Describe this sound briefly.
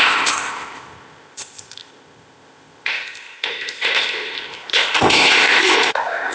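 Balls rolling and clacking down wooden marble-run tracks, in several bursts of rattling knocks with a short silent pause in between.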